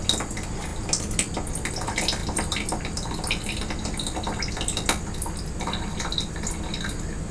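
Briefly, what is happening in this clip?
Water dripping irregularly from the disconnected outlet hose of an RV water pump into a small dish, as the residual water in the line drains out.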